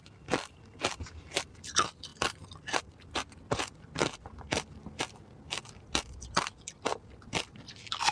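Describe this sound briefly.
Close-miked crunching of frozen ice wedges topped with passion fruit pulp and seeds, being bitten and chewed.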